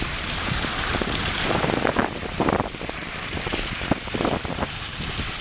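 Wind buffeting the microphone over the hiss of a sled gliding across snow, with irregular knocks and bumps.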